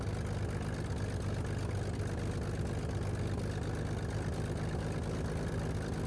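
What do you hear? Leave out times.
Freshly built Corvair air-cooled flat-six aircraft engine on its first runs.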